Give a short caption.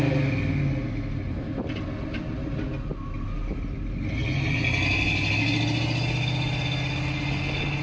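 1977 Chevrolet Malibu wagon's V8 running through a fresh exhaust and mufflers.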